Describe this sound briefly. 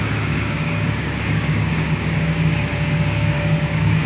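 Five-layer co-extrusion cast stretch film line running at speed: its motors, rollers and winder make a steady, even machine noise with a strong low hum.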